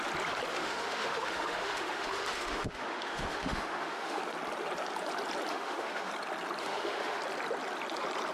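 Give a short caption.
River water running steadily.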